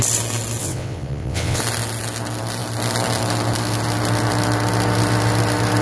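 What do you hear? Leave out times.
TIG welding arc buzzing steadily as cracks in a 1979 Bass Tracker's aluminum hull ribs are welded up.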